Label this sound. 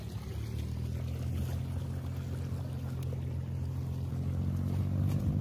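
water, engine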